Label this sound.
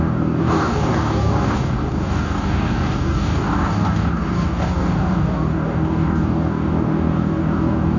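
wood chipper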